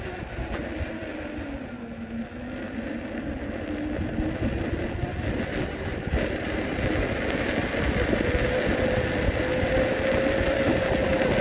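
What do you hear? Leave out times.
A small vehicle's motor whining under wind and road noise while riding.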